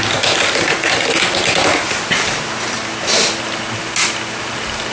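Typing on a computer keyboard: quick, irregular key clicks in the first two seconds, thinning to a few scattered clicks.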